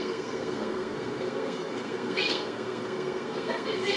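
A steady low hum runs throughout, with faint voices from elsewhere and a short higher-pitched sound about two and a half seconds in.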